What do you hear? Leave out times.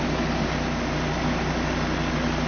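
Gas-engine Echo PW3600 pressure washer running steadily, with the loud hiss of a flat surface cleaner spraying across concrete.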